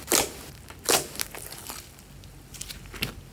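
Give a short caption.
Hands squeezing and kneading a large mass of glossy slime, making irregular sticky pops and crackles in clusters, with a couple of quieter pauses.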